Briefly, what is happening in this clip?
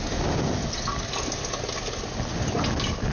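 Caramelized onions being dumped from a pan into a stockpot of boiling water.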